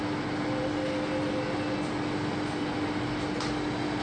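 Steady mechanical hum with a constant low tone over an even hiss, like a fan or air-conditioning unit running, with one faint click near the end.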